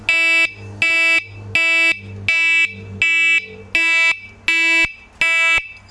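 Electric horn beeping in a steady on-off pattern, about ten short identical blasts at roughly three every two seconds, chopped by a wired pulse/flasher module.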